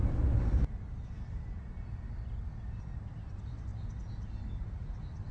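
Wind buffeting a small keychain camera's microphone as a loud low rumble. It cuts off abruptly about half a second in, leaving a quieter steady outdoor background.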